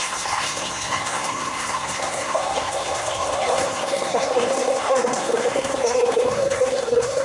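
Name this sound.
pouring water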